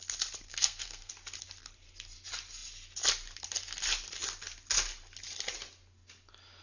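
Foil wrapper of a Panini Prizm retail basketball card pack being torn open and crinkled by hand: a series of sharp crinkles and rips, loudest around the middle, dying away about a second before the end.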